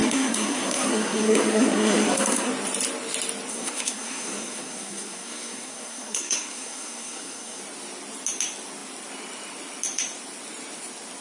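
Push-button switch on an aluminium-alloy three-head headlamp clicking, press and release, three times about two seconds apart as the light is switched between modes. In the first few seconds a low droning hum fades away under scattered small clicks of handling.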